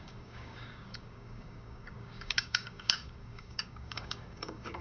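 Light metallic clicks and taps as a motorcycle's rear brake caliper, pads inside, is handled and fitted back against its bracket, over a faint steady hum; the clicks are scattered, bunching together about halfway through.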